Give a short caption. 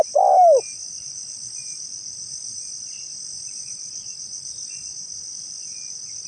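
Spotted dove cooing.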